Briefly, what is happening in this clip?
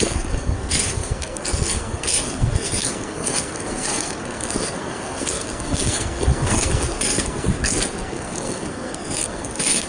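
Footsteps walking through dry leaf litter, the leaves rustling underfoot with each step in an uneven rhythm.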